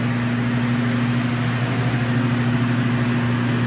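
A steady low hum under an even hiss, from a walk-in flower cooler's refrigeration fans running.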